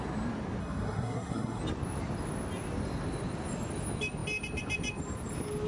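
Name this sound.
road traffic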